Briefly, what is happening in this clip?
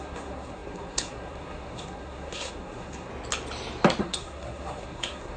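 Small scattered clicks and taps of eating by hand at a table, about nine in all.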